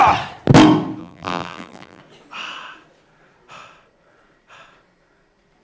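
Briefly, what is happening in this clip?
Heavy thuds of a body dropping onto a stage floor.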